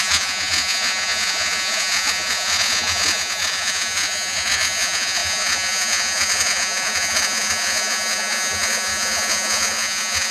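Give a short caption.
A machine running steadily with a strong hiss and a low hum, unchanging in pitch.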